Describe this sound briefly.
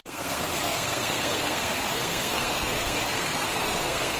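Steady rush of water from a rocky monsoon stream and waterfall.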